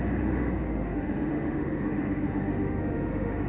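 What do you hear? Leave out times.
Mercedes-Benz Citaro city bus running along a street, heard from inside the cabin: a steady engine and road rumble.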